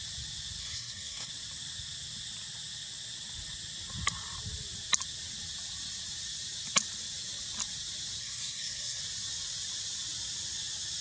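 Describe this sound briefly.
Steady high insect drone in the trees over a low rumble.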